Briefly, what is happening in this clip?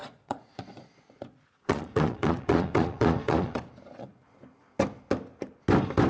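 Hand scraper chipping and scraping frozen Dynamat, tar-based sound deadener made brittle with dry ice, off a car's steel floor pan. It comes as quick runs of scraping strokes and clicks with short pauses between them.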